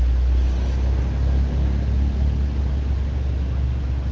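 Wind buffeting the microphone: a loud, steady low rumble that swells and eases, with the stream's flow as a faint hiss beneath it.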